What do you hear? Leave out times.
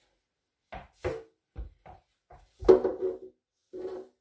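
A few sharp knocks from a small ball bouncing on the floor and being struck with a plastic toy cricket bat.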